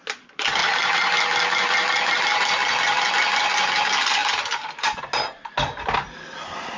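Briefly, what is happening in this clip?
Milwaukee M12 Force Logic press tool crimping a copper press fitting onto the pipe.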